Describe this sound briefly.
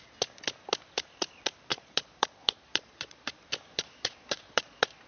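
Wooden pestle pounding chillies and herbs in a stone mortar.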